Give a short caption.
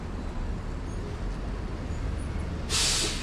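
Steady city street traffic: a continuous rumble of engines and tyres with buses and trucks passing.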